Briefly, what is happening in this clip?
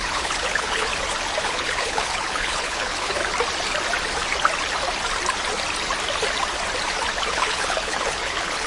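Small stream flowing steadily over stones, an even rush of water.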